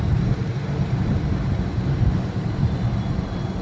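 Ramato 40 mm drilling-milling-tapping machine running steadily, its motor and belt-pulley drive giving a low, even hum with no cutting heard.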